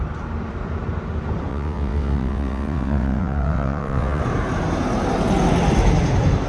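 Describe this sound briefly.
A motor vehicle passing close by on a city street.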